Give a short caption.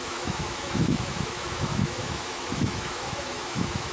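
Soft, irregular rustling and bumps of hands working yarn with a crochet hook close to the microphone, over a steady faint hiss and low hum.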